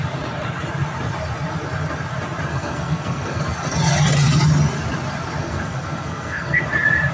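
Small vehicle's engine running with a steady low hum heard from inside the cab, swelling into a louder whoosh about halfway through. A brief high two-note chirp comes near the end.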